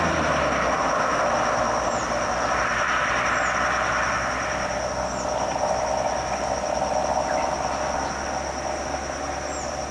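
A steady high-pitched insect trill, with the noise of vehicle engines on the road. A nearby engine's running dies away about half a second in, and the remaining traffic noise slowly fades.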